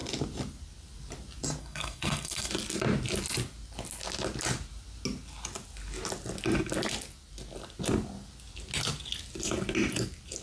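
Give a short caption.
Slime with glitter, sequins and beads mixed in being stirred and squeezed by hand: sticky wet clicks, pops and squelches.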